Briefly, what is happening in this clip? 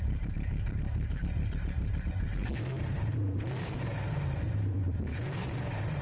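A front-mounted 283 cubic-inch Chevrolet V8 idling steadily just after starting.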